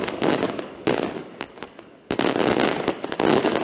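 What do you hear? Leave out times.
Daylight fireworks: salvos of small aerial reports going off in quick succession, many sharp bangs crowding together.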